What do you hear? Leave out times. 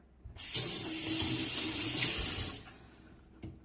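A handful of quick knocks.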